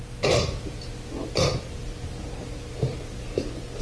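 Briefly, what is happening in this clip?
A steel bar clamp being set across glued wooden boards.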